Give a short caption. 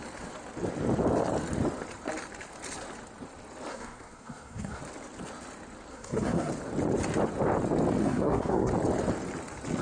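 Mountain bike riding over dirt singletrack.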